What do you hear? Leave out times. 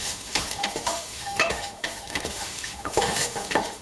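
Okra, shallots, garlic and dried red chillies sizzling in oil in a stainless steel pan, with a spatula scraping and clicking against the pan as they are stirred.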